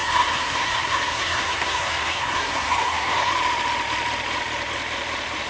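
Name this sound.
motorcycle engine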